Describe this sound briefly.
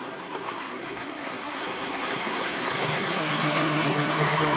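Four Mercury 250 HO outboard motors on a 39-foot Midnight Express patrol boat running at high speed, with the rush of water off the hull.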